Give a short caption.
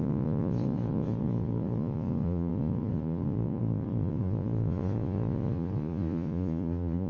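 Medium-size route bus under way, heard from inside the cabin: steady diesel engine and road noise, the engine note slowly rising and falling as the bus pulls away and changes speed.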